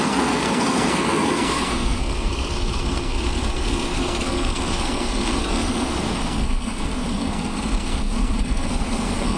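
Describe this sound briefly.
Rice combine harvester running as it cuts and threshes rice: a steady engine and machinery drone.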